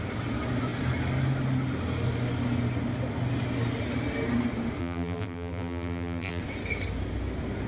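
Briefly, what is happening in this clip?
City road traffic: car and van engines running as vehicles pass and idle close by, a steady low hum under an even rush of noise, with a few light ticks scattered through it.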